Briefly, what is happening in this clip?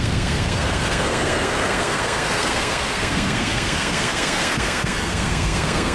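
Anak Krakatau explosive eruption: a continuous rushing rumble as the ash column surges after a blast.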